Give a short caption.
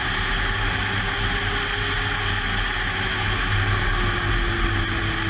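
Ski-Doo snowmobile engine running at speed.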